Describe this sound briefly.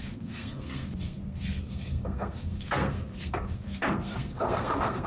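Wooden spoon stirring and scraping damp, red-tinted breadcrumbs around a nonstick frying pan: irregular scrapes and knocks against the pan.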